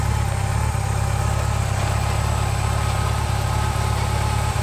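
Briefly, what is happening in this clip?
Yamaha FJR1300 sport-touring motorcycle's inline-four engine idling steadily.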